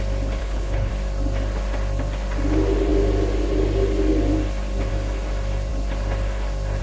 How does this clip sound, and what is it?
The Fridge is cooling down the temperature using a compressor.